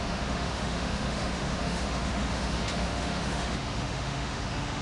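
Steady low rumble of outdoor street background noise, with a faint click about three seconds in.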